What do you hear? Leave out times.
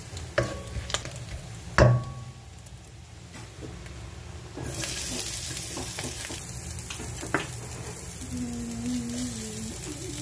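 Sliced vegetables sizzling in hot oil in a stainless steel wok as they are stir-fried with a spatula.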